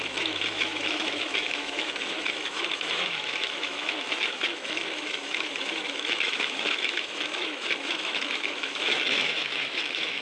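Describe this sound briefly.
Plarail toy train's small battery motor and plastic gearbox running with a whirring, clicking rattle, heard from a camera riding on the train, the whine wavering as it rolls over the plastic track.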